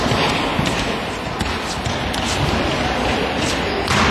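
Children's indoor football play on a sports-hall floor: a football kicked and bouncing in scattered thuds over the noise of running feet, with a louder sudden burst about four seconds in.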